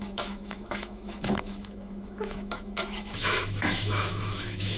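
Wooden spatula stirring broken vermicelli in a pan of ghee: scattered light clicks and scrapes as the dry strands are turned and toasted.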